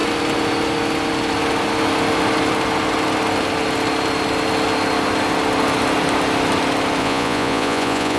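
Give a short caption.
Indy-style race car engine running hard at speed, heard from the cockpit, holding a near-steady pitch that drifts only slightly up and down, over a steady hiss.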